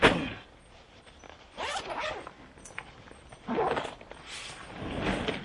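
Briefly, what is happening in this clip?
Rucksack zip being pulled open in several short runs.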